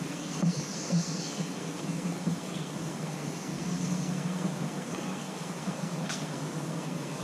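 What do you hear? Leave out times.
Birds chirping faintly over a low steady hum, with a couple of faint clicks.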